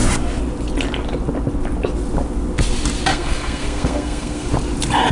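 Someone drinking carbonated soda from an aluminium can: sips and swallows with a few small clicks, and a short, louder rush of noise about five seconds in.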